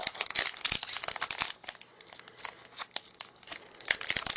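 Foil wrapper of a Magic: The Gathering booster pack being torn open by hand, a dense crinkling and tearing. It goes quieter for a couple of seconds midway, then louder again near the end.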